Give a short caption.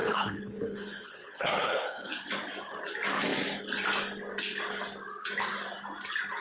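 Footsteps sloshing and splashing through water on flooded, waterlogged carpet, in uneven splashes, over a steady low hum.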